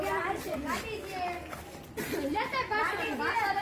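Boys' voices shouting and calling out over one another, excited and fairly high-pitched.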